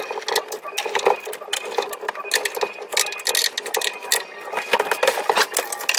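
Phillips screwdriver driving screws into a mixing console's plastic side panel: a run of small, irregular clicks and taps.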